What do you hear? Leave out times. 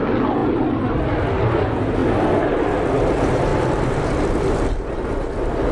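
F-15 fighter's twin jet engines running with a loud, steady roar.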